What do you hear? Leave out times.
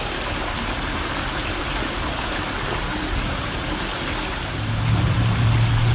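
Steady outdoor background hiss with the low rumble of distant road traffic.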